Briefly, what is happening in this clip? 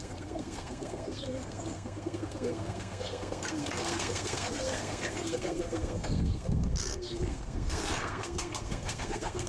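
Many domestic pigeons cooing together in a loft as a steady chorus.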